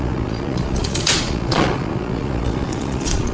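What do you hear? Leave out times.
Irregular sharp clicks and light cracks of cooked crab shell and legs being handled and broken as the meat is picked out by hand.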